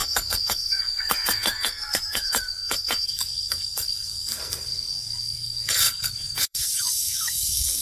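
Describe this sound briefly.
A steady high-pitched insect trill, dropping out briefly a few times, with scattered sharp taps and knocks over it, some in quick runs of several in a row.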